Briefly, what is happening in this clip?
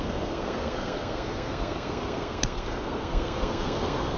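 Ocean surf washing onto the beach, a steady rush of noise.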